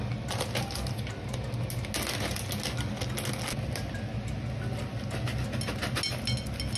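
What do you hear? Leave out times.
Plastic snack pouch torn open at its notch and crinkled.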